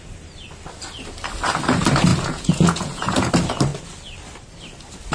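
A bird chirping repeatedly in short, falling chirps. In the middle, louder rustling and knocking of bags and goods being handled.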